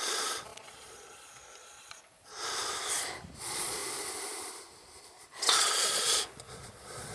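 Heavy breathing close to the microphone: four hissing breaths in and out, spaced a second or two apart, the last a half, about five and a half seconds in, the loudest.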